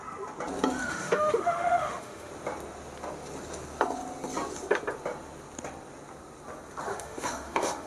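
Spoon stirring in a cooking pan, with irregular clinks and scrapes against the metal and a light sizzle of frying food.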